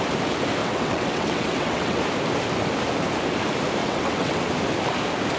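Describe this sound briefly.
Steady rush of whitewater from a breaking standing wave in a river rapid.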